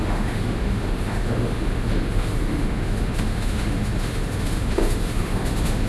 At the post office, Sony PCM D50 + Soundman OKM II
北投區, 台北市 (Taipei City), 中華民國